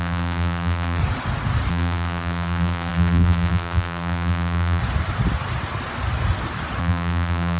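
River water running over rocks, a steady rush, with low wind rumble on the microphone. A brief knock sounds about three seconds in.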